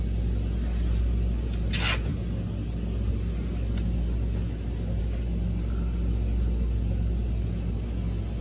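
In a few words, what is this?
rumble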